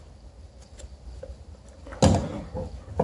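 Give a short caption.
Gloved hands working a stuck plastic bulb holder on a stainless-steel lamp base.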